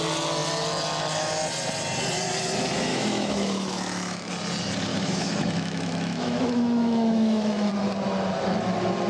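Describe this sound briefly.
Race car engines, several cars passing one after another at full speed. The engine notes repeatedly rise and fall in pitch, with no let-up between cars.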